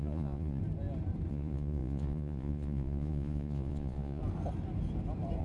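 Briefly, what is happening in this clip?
Boeing 737 cabin noise on final approach, heard from a window seat: a steady, loud low rumble of the jet engines and airflow over the fuselage.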